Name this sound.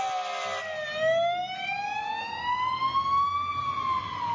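fire engine siren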